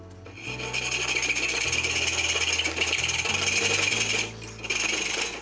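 Hacksaw blade cutting through the metal shell of a car A/C line muffler can held in a vise: a steady rasp of back-and-forth strokes starting about half a second in, with a brief pause about four and a half seconds in.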